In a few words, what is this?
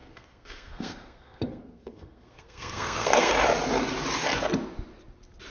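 hand plane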